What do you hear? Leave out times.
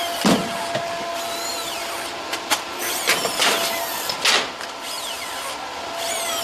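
Boston Dynamics Atlas humanoid robot's hydraulics running as a steady whine, with sharp knocks and thumps from its feet on the concrete floor and from cardboard boxes being struck and handled, the loudest thump late on.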